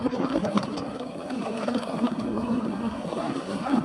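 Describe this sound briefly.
Mountain bike ridden fast over a dirt and grass trail: a steady rumble of tyres on the ground, with many small rattles and clicks from the bike.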